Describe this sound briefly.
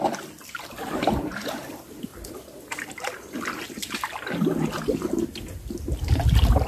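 Water splashing and dripping from paddle strokes as a small wooden canoe is paddled along, with short knocks against the hull.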